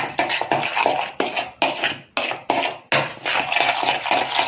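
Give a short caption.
Steel spoon stirring a thick curd-and-spice marinade in a plastic bowl, with quick irregular scrapes and clicks of the spoon against the bowl.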